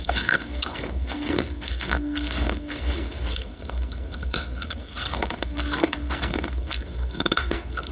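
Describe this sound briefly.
Pieces of a fired clay pot bitten and chewed close to the microphone: many irregular, sharp crunches, with a few louder cracks.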